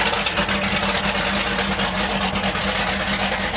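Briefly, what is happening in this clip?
Twin Mercury Racing 600SCI supercharged V8 engines with Stage 4 Whipple supercharger kits idling steadily, the exhaust pulsing evenly.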